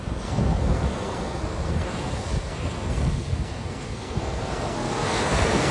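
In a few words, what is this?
ocean waves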